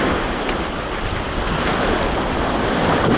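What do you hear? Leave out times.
Black Sea surf: waves breaking and washing in.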